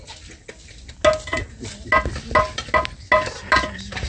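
Metal struck against metal six times in quick succession, a little over a second in, each strike a short ringing clink.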